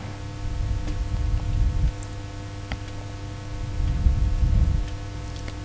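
Background room tone: a steady low hum with a few faint clicks.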